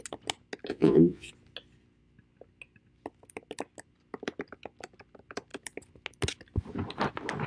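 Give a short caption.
Someone chewing and biting crunchy food close to the microphone: a long run of irregular crunches and clicks.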